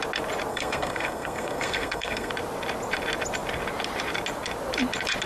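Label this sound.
tripod handle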